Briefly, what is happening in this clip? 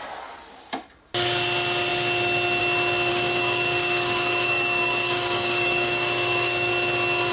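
Power saw cutting through 3/4-inch plywood, running steadily with a constant whine.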